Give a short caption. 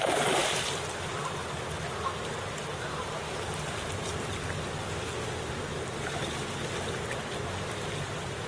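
Shallow river running over a gravel riffle, a steady rushing hiss.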